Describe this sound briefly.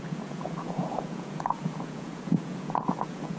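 Underwater sound through a camera's waterproof housing.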